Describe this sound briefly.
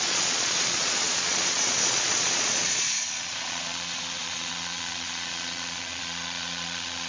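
Vacuum sludge truck's engine and pump running steadily under a loud hiss of air.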